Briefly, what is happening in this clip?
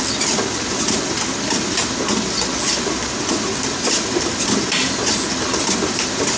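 Treadmill running at a slow walking pace.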